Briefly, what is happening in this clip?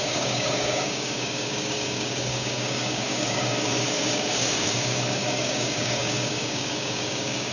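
Belt grinder running steadily while a knife handle is held against its abrasive belt and sanded, the grinding rising and falling slightly with each pass. One sharp click comes late on.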